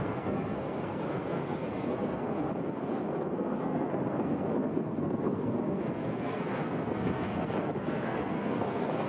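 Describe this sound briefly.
Boeing 737-800's CFM56 turbofan engines on final approach.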